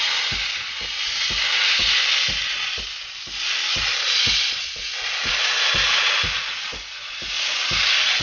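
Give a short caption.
Wagner 915 handheld steam cleaner jetting steam over an engine bay.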